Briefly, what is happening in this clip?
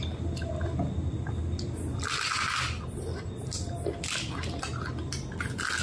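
Close-up mouth sounds of eating phuchka (pani puri) soaked in sour tamarind water: crisp, wet crunching and slurping.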